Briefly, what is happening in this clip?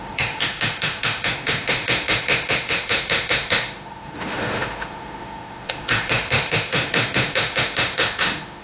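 A small engraving hammer tapping a hand graver as it cuts a scroll line into a metal plate.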